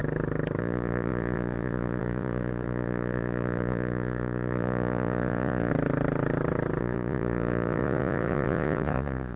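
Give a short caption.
Kawasaki KLX250S dual-sport motorcycle's single-cylinder four-stroke engine running under way at low trail speed, its note shifting with throttle.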